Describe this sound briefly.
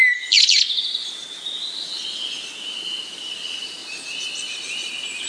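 Birds singing.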